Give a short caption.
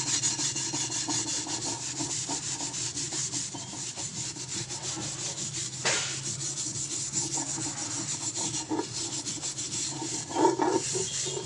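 Steel wool scouring pad scrubbing the inside of a metal frying pan coated in cleaning foam: a steady rasping scrub.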